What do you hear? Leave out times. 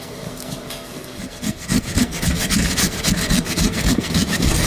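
A few faint knife clicks on coriander leaves.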